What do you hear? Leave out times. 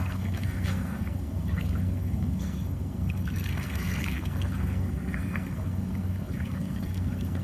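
Small waves lapping and splashing at the water's edge in irregular bursts, over a steady low hum.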